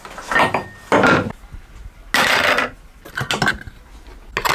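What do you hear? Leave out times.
Hand tools knocking and scraping on metal in short irregular bursts.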